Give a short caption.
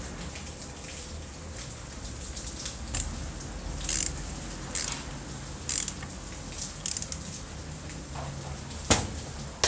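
Screws being driven into the cast aluminium housing of a Shinko 1/2-inch electric drill with a screwdriver.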